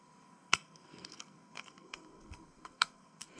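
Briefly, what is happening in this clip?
Hard 3D-printed PLA plastic parts clicking and tapping against each other as they are handled and fitted together, in irregular small knocks.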